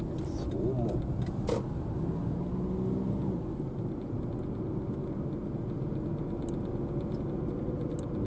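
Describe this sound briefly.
Car driving along a road, heard from inside the cabin.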